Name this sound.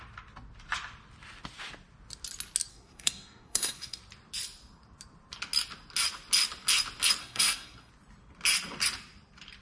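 wheel axle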